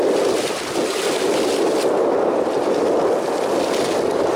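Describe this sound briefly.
Wind and sea noise aboard a small fishing boat on open water.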